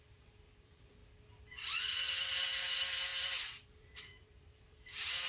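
LEGO Powered Up electric motor whining as it spins up, running for about two seconds and cutting out, then starting again about a second and a half later. The motor stopping by itself while the app's throttle slider is held is the fault being shown.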